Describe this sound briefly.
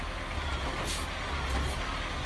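Scorpion automated side-loader garbage truck running at low speed: a steady diesel hum with a faint higher whine and scattered metallic clanks.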